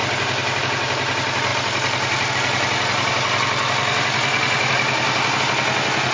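Kawasaki Versys 650's parallel-twin engine idling steadily, with no revving.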